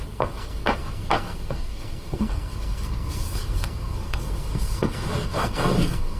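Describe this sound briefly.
Paper being handled, smoothed and creased by hand on a cutting mat.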